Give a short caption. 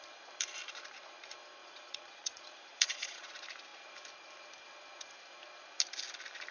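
Scattered light clicks and clinks of galvanized steel pipe fittings being handled and threaded together by hand, over a faint steady hiss.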